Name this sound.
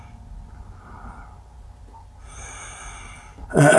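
sigh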